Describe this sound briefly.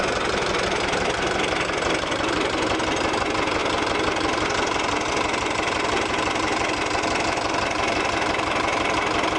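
Lister stationary diesel engine running steadily, with a rapid, even firing beat.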